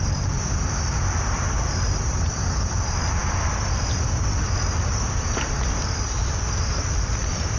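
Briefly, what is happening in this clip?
A steady, high-pitched chorus of crickets trilling at dusk.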